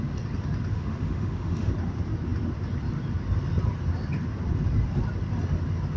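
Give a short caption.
Engine and road noise of a moving vehicle heard from inside the cabin: a steady low drone that swells a couple of times over a haze of tyre and traffic noise.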